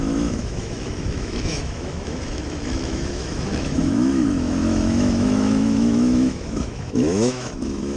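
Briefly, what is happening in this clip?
Beta 300RR Race Edition's two-stroke single-cylinder engine under hard riding, revving up and down again and again, its pitch climbing and dropping as the throttle is worked.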